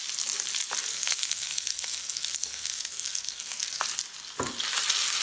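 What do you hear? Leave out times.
Oil sizzling steadily as corn-flour-coated yellow croaker pieces pan-fry on high heat, with light clicks of chopsticks against the pan as the pieces are flipped.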